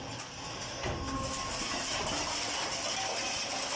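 Vezzani steel conveyor running, a steady mechanical clatter of steel pans and chain, with a few sharper metal knocks from the scrap metal it carries.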